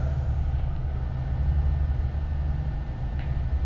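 A steady low rumble with a faint background hiss.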